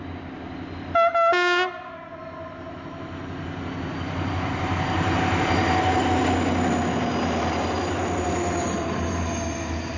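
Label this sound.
train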